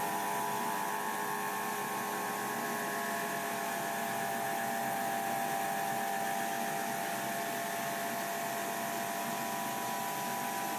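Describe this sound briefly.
Laser cutting machine running as its head cuts lines into a flat die board: a steady mechanical hum with several held whining tones that waver slightly.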